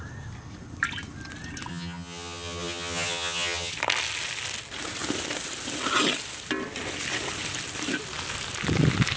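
Hot oil in a large iron wok sizzling and spattering as chopped vegetables and whole spices are tipped in and stirred, with scattered clicks. The sizzle gets louder from about one and a half seconds in.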